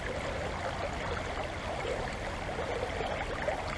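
Shallow creek water running steadily over gravel and rocks, a soft, even rush.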